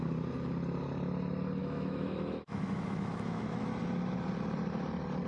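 Motorcycle engine running steadily, heard from on board the bike while riding. The sound drops out briefly about two and a half seconds in.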